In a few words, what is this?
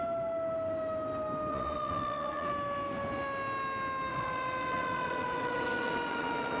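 fire engine siren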